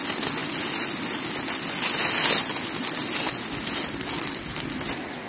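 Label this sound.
dry vegetation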